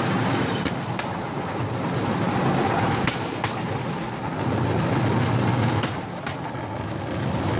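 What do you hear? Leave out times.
Bamboo train (norry) running along the rails: a steady engine-and-platform rattle, with irregular sharp clicks as the wheels cross rail joints.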